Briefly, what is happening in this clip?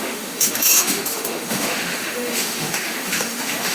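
Metal spoon scraping and clinking against a stainless steel bowl while scooping liquid-nitrogen-frozen brandy sorbet.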